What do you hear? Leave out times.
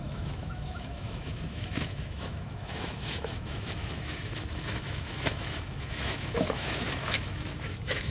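Hands preparing fishing bait in a steel bowl: feed pellets and grain crushed under a plastic cup and rice mixed in, heard as a run of irregular rustling, crunching and scraping bursts.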